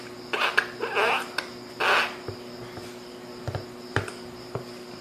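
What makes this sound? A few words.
baby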